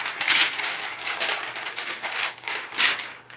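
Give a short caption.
Crinkling and rustling of a clear plastic peel-and-stick adhesive sheet being handled and laid onto the back of a jigsaw puzzle, in irregular crackly bursts.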